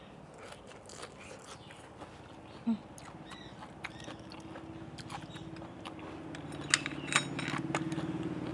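Close-up eating sounds of a mouthful of spicy salad with blood cockles: chewing, lip smacks and small wet clicks, with a few sharper clicks around two-thirds through and near the end. A low steady hum builds up from about halfway.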